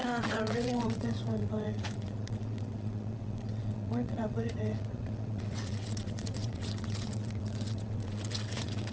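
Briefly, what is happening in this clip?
Plastic shrink-wrap crinkling as wrapped canvas wall prints are handled and shuffled.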